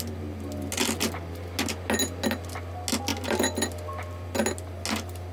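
Plastic highlighters and pens clacking against one another as they are handled and sorted, some set down into a glass cup, in irregular sharp clicks several times a second.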